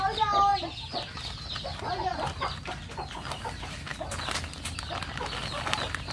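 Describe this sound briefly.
Chickens clucking, with rapid high-pitched chirping running underneath.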